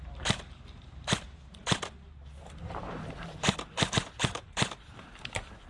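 Airsoft guns firing: a few spaced single shots, a quick cluster of about five shots midway, then a rapid string of shots at about seven a second near the end.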